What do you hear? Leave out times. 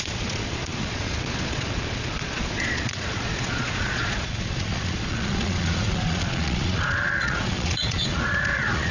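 Crows cawing again and again.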